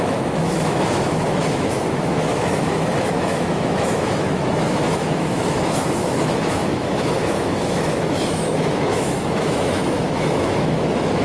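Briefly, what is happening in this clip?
Long freight trains of container wagons passing close by, a steady loud rumble with the wheels clacking over the rail joints.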